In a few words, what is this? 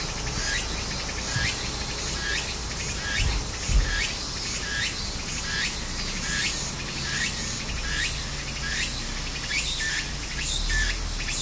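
cicada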